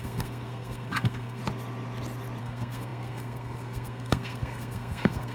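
A small screwdriver working screws out of a butane torch's plastic case: scattered light clicks and ticks of the tool and plastic being handled, over a steady low hum.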